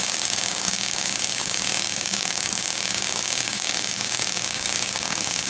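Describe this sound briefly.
MIG welding arc on aluminum from a Miller Spoolmate 100 spool gun, 4043 wire under pure argon.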